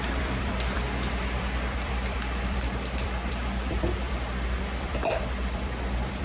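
Wooden spoon and wire whisk working a thick batter in a glass mixing bowl: faint scattered ticks of utensils against the glass, then one sharp knock about five seconds in. A steady hiss sits underneath.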